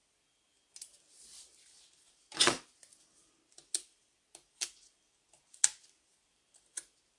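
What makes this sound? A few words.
scissors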